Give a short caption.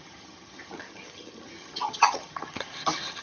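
Water splashing and dripping in a baby bath as a baby is washed by hand, in irregular small splashes.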